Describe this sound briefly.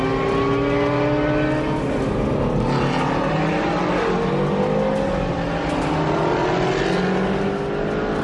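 Twin-turbo Ford Mustang Shelby GT350's 5.2-litre V8 accelerating hard. Its note climbs in pitch several times and drops back between each climb, as in a run through the gears.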